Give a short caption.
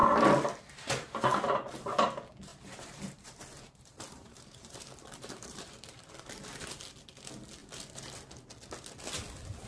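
Plastic packaging sleeve crinkling and rustling as it is handled and pulled off a laptop.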